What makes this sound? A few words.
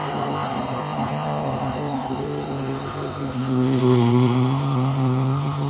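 car engine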